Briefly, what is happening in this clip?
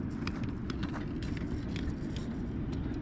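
Ride-on scale freight train rolling along its narrow-gauge track: a steady low rumble of wheels on rail, with scattered irregular clicks and clacks.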